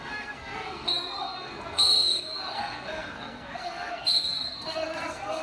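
Referee's whistle blown in three short, steady high blasts, the loudest about one and a half seconds in, over shouting voices echoing in a gym.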